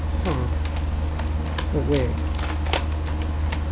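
Scattered small plastic clicks and knocks from a toy foam-dart shotgun blaster being handled and worked, as someone tries to figure out how to cock it. A few quiet spoken words come in between the clicks.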